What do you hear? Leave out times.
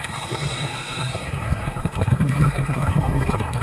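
A scuba diver's regulator breathing, heard through the camera housing underwater.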